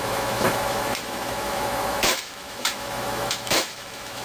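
Maruzen Walther P99 gas blowback airsoft pistol being fired through a chronograph: two loud, sharp shots about a second and a half apart. Several lighter clicks come before and between them.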